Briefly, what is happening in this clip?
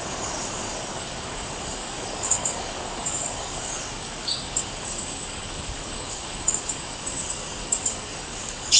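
Small songbirds giving short high chirps now and then over a steady low rumble of road traffic.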